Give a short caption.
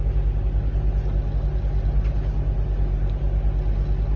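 A steady low hum, with a couple of faint sharp clicks and two brief high hisses.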